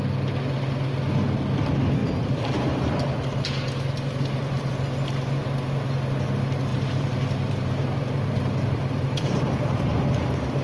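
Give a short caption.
Caterpillar high-reach demolition excavator at work: its diesel engine runs with a steady hum while the crusher jaw on the long boom bites into the concrete of the tower's top floor, giving irregular cracking and crunching.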